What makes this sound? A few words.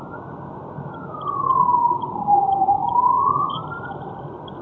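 siren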